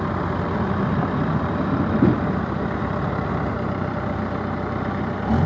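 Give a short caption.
Diesel engines of a CASE backhoe loader and a tractor running steadily.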